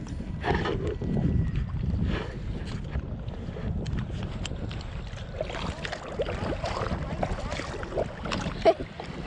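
Wind on the camera microphone with water lapping against a plastic sit-on-top kayak, sprinkled with small splashes and knocks. Near the end the paddle is lifted and dipped, dripping water.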